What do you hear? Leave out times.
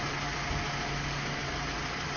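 Steady low electrical and mechanical hum of an Alstom Citadis tram creeping past at walking pace, with a steady low tone under it.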